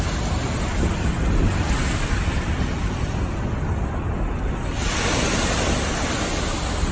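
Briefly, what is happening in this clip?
Small waves washing onto a gravel shore, with wind rumbling on the microphone.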